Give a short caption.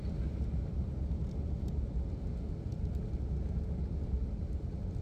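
Steady low rumble of a vehicle on the move, heard from inside the cabin.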